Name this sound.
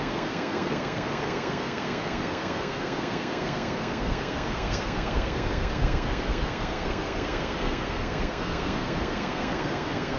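stream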